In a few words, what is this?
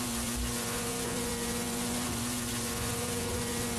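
electrical hum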